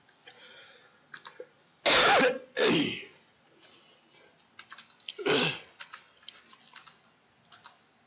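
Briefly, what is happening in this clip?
Computer keyboard keys clicking in scattered presses as code is edited.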